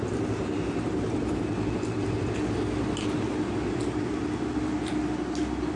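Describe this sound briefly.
Fingers mixing rice with runny dal on a steel plate: soft squishing, with light clicks of fingers against the metal.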